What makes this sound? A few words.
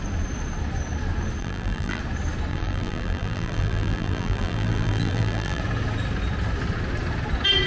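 street traffic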